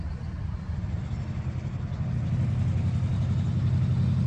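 Engine running with a low, steady rumble that grows louder about two and a half seconds in.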